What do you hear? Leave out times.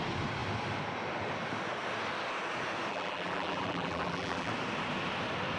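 Boeing 737-800 jet engines (CFM56 turbofans) running steadily at taxi power as the airliner taxis.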